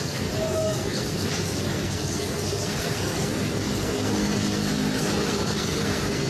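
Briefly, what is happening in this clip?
Steady hiss of rain falling.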